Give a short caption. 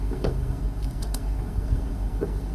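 A knife cutting through a raw green mango held in the hand, with chunks dropping into a stainless steel pot: a few scattered light clicks and taps.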